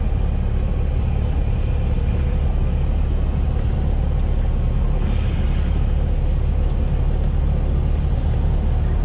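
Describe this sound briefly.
Cessna 172S's four-cylinder Lycoming engine running at idle with a steady low drone, under a rush of wind over the airframe, heard inside the cockpit during a power-off glide on final approach.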